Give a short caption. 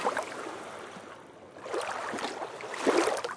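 Soft ocean waves washing in and drawing back: one longer swell.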